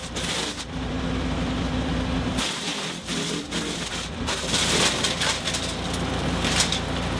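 Frontier WC1105 PTO-driven wood chipper running on a compact tractor, its flywheel and the tractor engine giving a steady hum while a hand-fed branch is chipped in repeated sharp cracks, which come thicker and louder from about four and a half seconds in.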